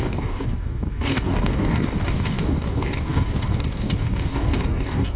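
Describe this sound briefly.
Mountain bike descending fast on a dirt trail, heard from a camera mounted on the bike: heavy wind rumble on the microphone with tyres on loose dirt and the bike rattling over bumps.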